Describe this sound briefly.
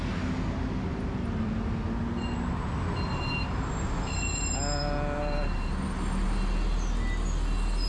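City street traffic.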